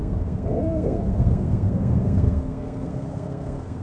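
2.2-litre four-cylinder diesel engine of a Hyundai Santa Fe under full-throttle acceleration, heard from inside the cabin. The deep drone drops off about two and a half seconds in.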